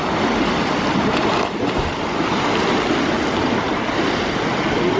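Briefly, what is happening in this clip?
Water splashing and churning as two men swim through a swimming pool, a steady hiss of moving water.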